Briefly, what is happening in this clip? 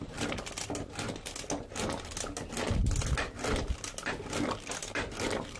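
Immersion blender churning boiled taro leaves in hot water in a pressure cooker pot, heard as a dense, irregular crackling rather than a steady motor hum.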